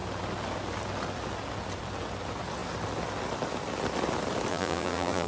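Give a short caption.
Heavy rain pouring down onto floodwater, a loud, steady, dense splashing.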